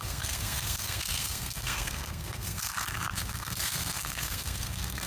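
Dry leaf litter crackling and rustling as monkeys move and pick through it. The crackles come irregularly, densest about halfway through.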